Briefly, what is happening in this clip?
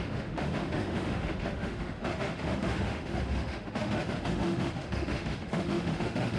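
Freight cars of a CSX local train rolling past close by, their steel wheels clattering and rumbling on the rails. The sound is loud and continuous.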